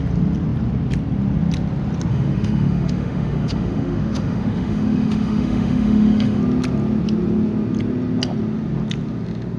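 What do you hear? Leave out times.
A cat chewing crunchy fried cassava, with sharp, irregular crunches and clicks all through.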